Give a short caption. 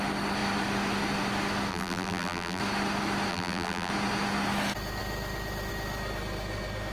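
Steady hum of idling vehicle engines.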